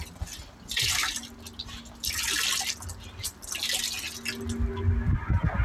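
Water splashing and dripping in three short bursts onto a vinyl pool liner, over a faint steady hum.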